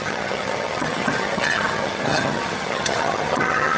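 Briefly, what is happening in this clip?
Cleaver and knife cutting a small tuna on a wooden chopping block: a series of sharp knocks on the block mixed with short slicing strokes.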